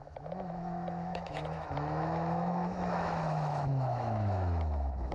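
Car engine revving up about half a second in, held high, then dropping off near the end, with tyre noise on snow.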